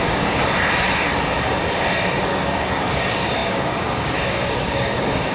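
Jet engine noise from an Airbus A330-300's Rolls-Royce Trent 700 turbofans as the airliner rolls out after touchdown. It is a steady rushing sound, a little stronger about a second in, then easing slightly.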